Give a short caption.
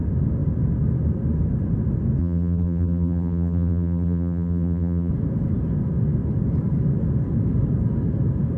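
Airbus A320 cabin noise during the climb after takeoff: the IAE V2500 engines and the airflow make a steady, loud low rumble, with a faint steady whine over it.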